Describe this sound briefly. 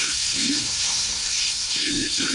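Cooked rice frying in oil in a kadhai, sizzling steadily while a steel spoon stirs it, with frequent scrapes and clinks of the spoon against the pan.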